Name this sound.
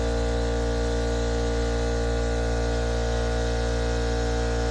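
air compressor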